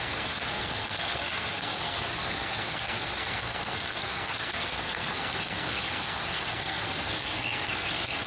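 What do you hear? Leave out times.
Steady, even rush of running water, as of a small stream.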